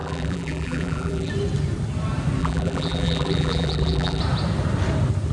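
High-pitched animal chirps over a low outdoor rumble: a few short falling calls early, then a quick run of about eight rapid chirps around the middle.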